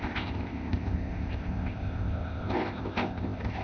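Hydraulic excavator's diesel engine running steadily under load while its bucket tears a bamboo clump's root ball out of the ground. Bamboo roots and stems crack and snap just after the start and again for about half a second around three seconds in.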